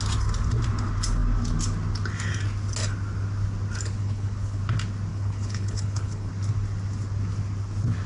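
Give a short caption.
Light clicks and rustles of small plastic model-kit parts and wires being handled by hand, scattered irregularly, over a steady low hum.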